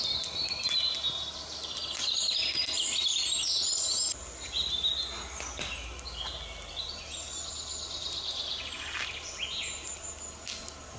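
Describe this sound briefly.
Forest birds chirping and singing, with irregular sharp crackles from a burning Swedish torch log fire.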